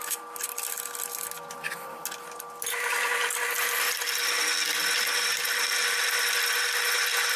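Drill press running with a steady motor hum. About two and a half seconds in, the bit bites and a loud, steady metal-cutting noise takes over until it stops just before the end. The bit is drilling out a stuck bolt in a mower spindle housing, stepped up a size because the bolt has not spun out.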